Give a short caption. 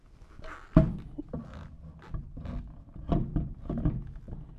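Wire-spoke steel wheel being hung on its hub and the lug nuts started by hand.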